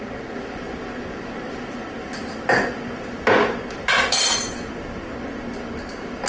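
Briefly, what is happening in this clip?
Kitchen handling sounds: a spoon clinking against a mug and crockery knocked down on the counter, as about a dozen separate sharp clinks and knocks with short pauses between them.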